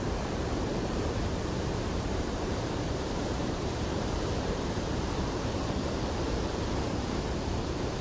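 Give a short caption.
Steady rush of a fast mountain river's white-water rapids tumbling over boulders.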